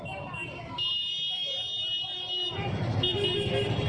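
A high-pitched vehicle horn held for nearly two seconds, then sounding again near the end, over the chatter of a street crowd.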